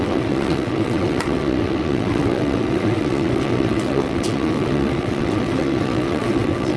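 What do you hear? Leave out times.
Tobu Railway electric train running along the line, heard from inside the passenger car: a steady rumble of wheels on rails with a faint steady whine and occasional light clicks.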